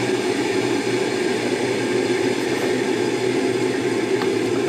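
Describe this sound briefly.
An electric kitchen appliance running with a steady, even whir and hum that holds without a break.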